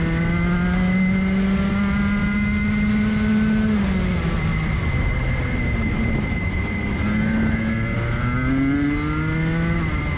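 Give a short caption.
Rotax Junior Max 125 cc two-stroke kart engine heard on board at racing speed.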